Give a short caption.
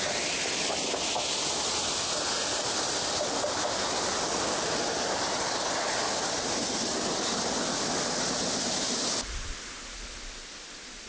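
Small industrial saddle-tank steam locomotive passing close by, its wheels clattering over the rails, with a hiss of steam.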